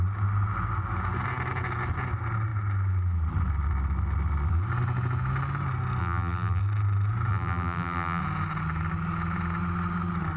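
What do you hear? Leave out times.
Two-stroke petrol engine of an HPI Baja 5B 1/5-scale RC buggy running under way, its revs rising and falling over and over as the throttle is worked.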